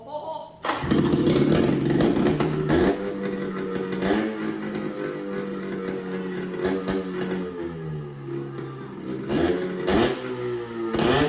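1978 Polaris Cobra 440 snowmobile's two-stroke engine catching about a second in and running, its pitch rising and falling several times as the throttle is blipped. This is its first start after the points were filed and the engine was primed.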